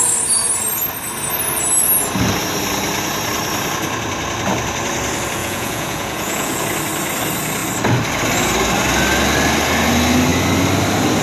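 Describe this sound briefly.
Side-loading garbage truck with an Acco cab and Bucher body, its engine running as its automated arm lifts and empties a wheelie bin.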